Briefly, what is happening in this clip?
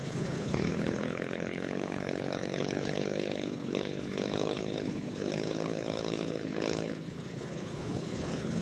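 Motorcycle engine running under way along a street, with wind and road noise.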